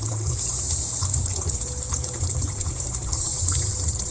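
Steady rush of running water, with a low rumble underneath.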